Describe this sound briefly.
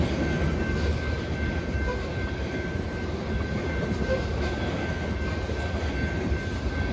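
Freight train of covered grain hopper cars rolling past, a steady loud rumble of steel wheels on the rails with clickety-clack over the joints. A thin steady high whine runs through it.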